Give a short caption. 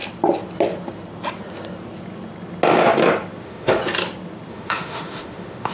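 A spatula clicking and scraping against a glass mixing bowl while stirring yeast water into flour, with a metal spoon scraping against the bowl.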